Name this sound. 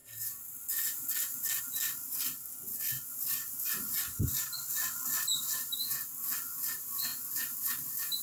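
Wimshurst machine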